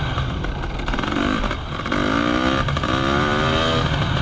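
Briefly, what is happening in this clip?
Dirt bike engine heard up close from the moving bike, the throttle opened and closed again and again so that its pitch keeps rising and falling over a steady rush of noise.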